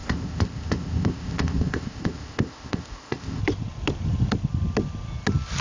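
A watermelon being tapped on its rind, an even series of short knocks at about three a second: the thump test for ripeness.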